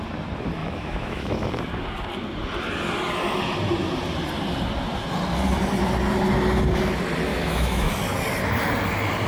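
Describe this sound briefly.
Street traffic: cars passing on a multi-lane road, a steady low rumble of engines and tyres.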